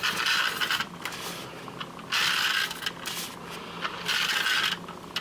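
Tombow MONO permanent adhesive tape runner drawn across the back of a card-stock layer in three short strokes about two seconds apart, each a brief scraping hiss as the tape is laid down.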